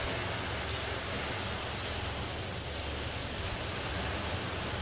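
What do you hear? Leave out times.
Ocean surf.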